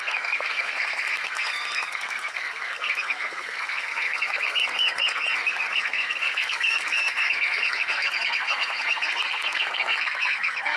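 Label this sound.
shorebird flock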